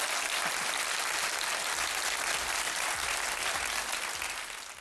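Audience applauding: dense, steady clapping that eases slightly and then cuts off suddenly near the end.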